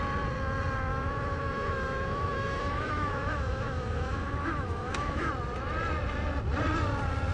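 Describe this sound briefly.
Off-road vehicle's engine droning steadily and slowly fading, with a few faint knocks early on.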